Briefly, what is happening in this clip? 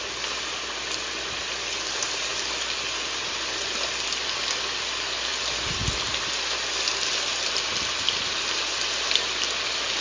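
Hot oil sizzling in a wok as flour-coated chicken pieces deep-fry.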